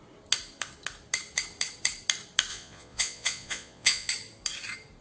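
A small plastic spoon knocks and scrapes against a ceramic bowl and the rim of a stainless steel bowl, working thick polysorbate 80 emulsifier out into the oil. The light, sharp knocks come about three or four a second.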